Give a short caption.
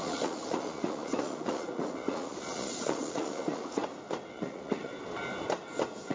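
Keihan electric commuter train running through a level crossing, its wheels clattering over the rail joints in a quick, uneven rhythm.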